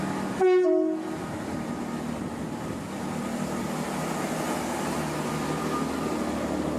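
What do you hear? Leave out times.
Chiltern Railways Class 165 diesel multiple unit pulling out and passing close by, its underfloor diesel engines running under power.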